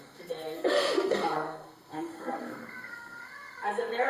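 A person coughing, a short harsh fit about a second in, the loudest sound here, with speech before and after it.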